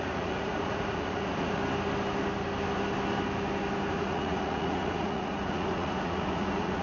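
Diesel power pack of a self-propelled modular transporter running at a steady, loud drone, its pitch shifting slightly near the end.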